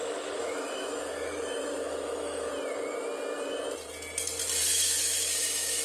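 Hydraulic pump of a 1/14-scale Kabolite 970 RC excavator whining steadily while the boom swings, with higher tones sliding up and down as the controls move. About two-thirds of the way through, the whine drops and a hiss of gravel pouring from the bucket into a plastic dump-truck bed sets in.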